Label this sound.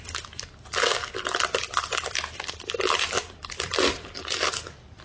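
plastic bag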